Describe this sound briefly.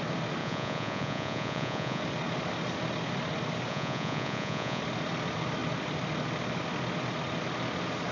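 Fire apparatus engines running steadily, a constant drone with a wash of noise over it.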